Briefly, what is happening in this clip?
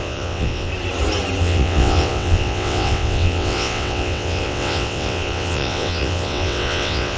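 Propellers of a 1200 mm six-rotor drone droning as it hovers and manoeuvres low overhead.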